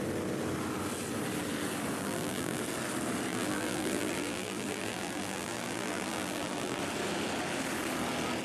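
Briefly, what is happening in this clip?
Engines of a pack of small Bandolero race cars racing on an oval track, their pitch rising and falling in long sweeps as the cars accelerate, pass and lift through the turns.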